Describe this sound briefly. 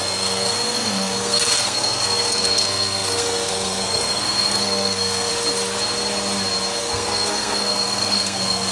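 Bissell upright vacuum cleaner running steadily over carpet, a motor hum with a thin high whine. Its brush roll is turned by a newly replaced belt.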